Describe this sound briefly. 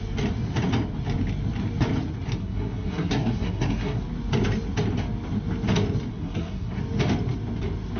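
Sany SY215C hydraulic excavator running under load as its bucket works the dirt of an embankment slope, with a steady engine rumble and frequent irregular clanks and knocks from the bucket and linkage.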